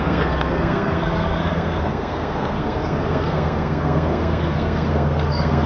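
Steady low hum of a stationary single-deck electric suburban train (a 'red rattler' type set) standing at the platform, its pitch constant and growing a little stronger near the end, with a few faint, short high chirps over it.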